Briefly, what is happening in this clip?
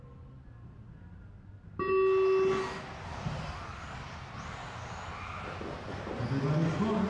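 A couple of short beeps.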